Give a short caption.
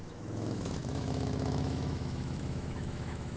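A motor vehicle's engine passing on a city street.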